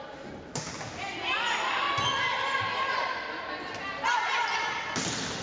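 A volleyball rally in a gym: a ball struck by hands about four times, the last and sharpest hit near the end as players go up at the net, with players and spectators calling and shouting through the second half.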